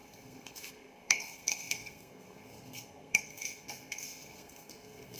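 A spoon clinking lightly against a container a handful of times as salt is scooped out and added to the pot.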